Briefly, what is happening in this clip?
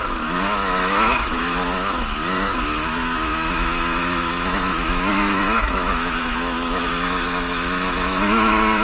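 Off-road vehicle engines of ATVs and dirt bikes, revving up and down over and over through the gears, with more than one engine heard at once at times, over a steady low rumble.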